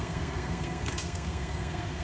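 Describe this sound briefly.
Steady low rumble of road traffic, with two short clicks.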